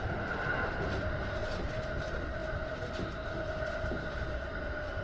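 Tokaido Line electric commuter train running, heard from inside the passenger car: a steady low rumble with a steady two-note whine and faint clicks.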